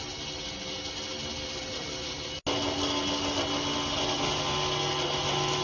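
Spindle motor of a desktop CNC router running steadily, its bit cutting into plywood. It breaks off for an instant about two and a half seconds in, then carries on louder.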